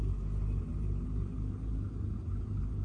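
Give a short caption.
HSV Maloo ute's V8 exhaust rumbling steadily at low speed as the car rolls slowly past.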